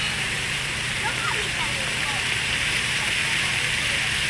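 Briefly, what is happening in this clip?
Steady rushing and splashing of a large park fountain's spray, with faint voices of people talking.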